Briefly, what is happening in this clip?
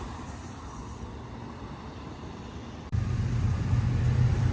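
Diesel locomotives of a Florida East Coast freight train passing a road crossing, their engines making a steady low drone. Road traffic goes by at the same time.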